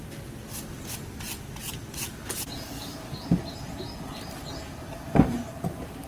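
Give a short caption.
Quick scraping strokes of a hand vegetable peeler stripping a carrot.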